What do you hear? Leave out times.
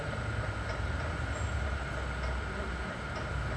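Paper tube labelling machine running with a steady low hum and rumble from its motor and rollers.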